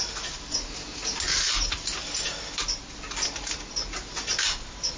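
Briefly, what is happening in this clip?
Screwdriver clicking and scraping against the brass of an antique grandfather clock movement as the old gut line is prised off the barrels.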